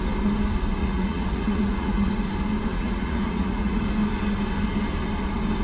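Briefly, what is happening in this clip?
BR Standard Class 9F steam locomotive standing in steam: a steady hiss with a low steady hum beneath it.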